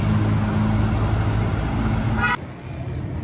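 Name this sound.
traffic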